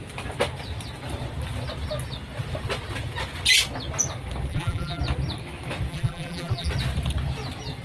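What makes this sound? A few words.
aviary birds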